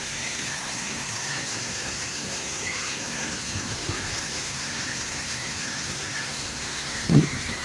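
Fountain jets splashing into a pond: a steady, rain-like hiss of falling water. A brief low rumble comes near the end.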